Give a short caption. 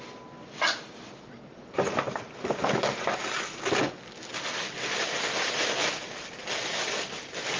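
Paper rustling and crinkling as hands rummage inside a paper gift bag, with a few sharper crackles.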